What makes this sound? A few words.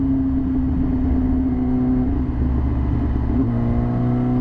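motorcycle exhaust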